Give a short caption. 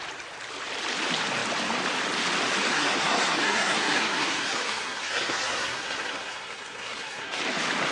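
Bow wave of a tall sailing ship under sail at about 4 knots, heard from the bowsprit.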